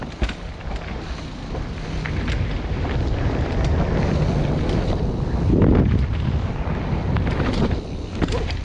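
Wind rushing over a helmet-mounted GoPro microphone during a fast mountain-bike descent, mixed with the tyres of a Specialized Enduro Expert rolling over dirt and rock and a few sharp clatters from the bike. The rush swells to its loudest about five and a half seconds in.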